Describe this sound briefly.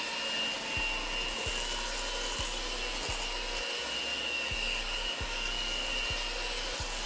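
Electric mixer running steadily with a high whine, whipping frosting.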